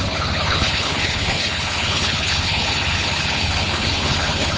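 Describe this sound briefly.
Bandsaw mill running steadily while sengon wood boards are fed through its blade and ripped; a constant low machine hum under the even noise of the cut.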